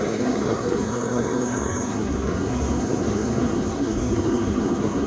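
Two-head CNC leather stitching machine running, the sewing heads working at about 800 stitches a minute with a steady mechanical hum and whir; the hum drops away near the end.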